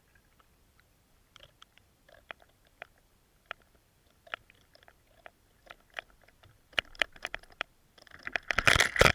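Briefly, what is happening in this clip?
Underwater crackling, clicking and knocking picked up by a camera on the fishing line as a hooked pike jostles the umbrella rig against it. It comes in dense bursts, thins to scattered ticks.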